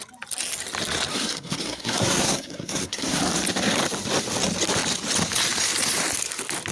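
Leaves and twigs rustling and crackling close to the microphone, in irregular bursts with small snaps, loudest about two seconds in.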